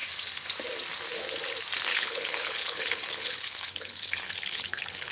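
Chopped garlic sizzling and crackling in hot oil in a metal wok, with many small pops, while a metal ladle stirs it.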